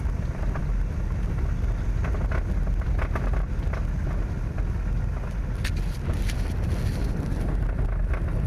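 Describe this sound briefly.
Steady low rumble of a velomobile rolling along a crushed-gravel trail, heard through a camera fixed to its shell, with scattered crackling ticks from the tyres and shell.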